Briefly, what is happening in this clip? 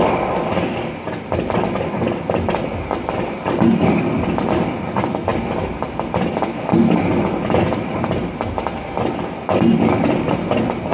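A fireworks show.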